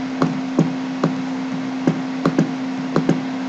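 Computer mouse button clicking about eight times, sharp short clicks with a couple of quick pairs, as dialog tabs and icons are clicked through. Under them a steady low hum and hiss.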